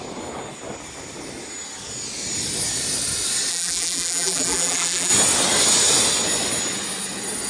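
Turbine helicopter running on the ground with its rotor turning: a steady rush of engine and rotor noise with a thin, steady high whine, growing louder toward the middle.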